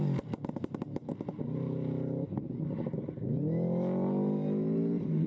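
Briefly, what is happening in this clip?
Subaru Impreza rally car's flat-four engine revving hard, its note climbing and dropping again and again as it accelerates out of and lifts into tight corners.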